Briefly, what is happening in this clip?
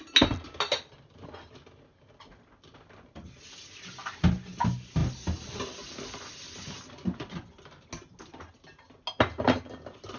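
Kitchen tap running into a stainless steel sink in two spells.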